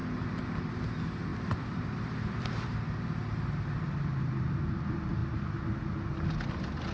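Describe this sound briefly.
Car engine and tyre noise heard from inside the cabin while driving on a wet road.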